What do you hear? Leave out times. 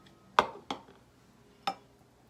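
A spatula knocked and tapped against an enamel cup, trying to shake off a thick, sticky dollop that won't drop.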